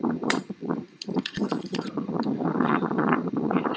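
Gusting wind buffeting the camera microphone in a dust storm, with irregular crackles and knocks in the first couple of seconds, then a rougher rush of wind noise from about halfway in.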